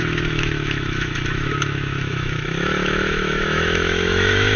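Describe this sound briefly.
Dirt bike engine running under the rider, its pitch climbing as the throttle opens and dropping back again and again.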